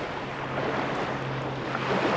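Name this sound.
waves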